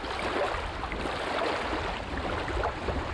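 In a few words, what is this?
lake waves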